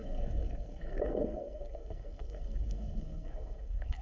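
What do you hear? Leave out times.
Water heard through a camera held underwater: a muffled low rumble of moving water broken by several sharp knocks.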